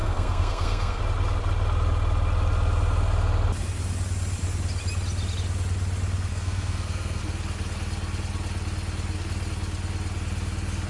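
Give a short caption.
2005 BMW R1200GS flat-twin boxer engine running steadily as the motorcycle rides slowly along.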